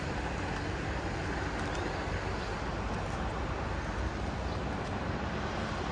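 Steady outdoor background rumble of road traffic, continuous and even with no distinct events.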